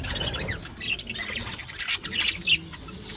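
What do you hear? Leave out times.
Budgerigars chirping and chattering.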